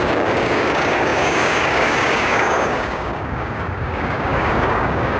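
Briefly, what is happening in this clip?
Wind rushing over the microphone and road noise from a moving vehicle.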